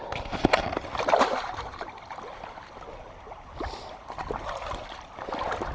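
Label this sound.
fish splashing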